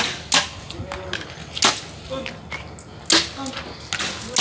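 Compound bows being shot one after another: four sharp snaps of released bowstrings, a little over a second apart, the last the loudest.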